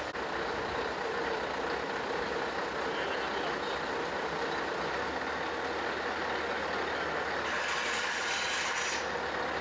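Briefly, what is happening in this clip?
A heavy truck's engine running steadily.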